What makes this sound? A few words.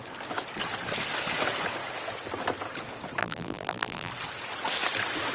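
wind and waves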